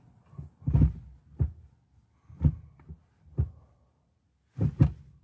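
A series of short, irregular dull thumps and knocks, about seven of them, the last two close together near the end, heard inside a pickup cab.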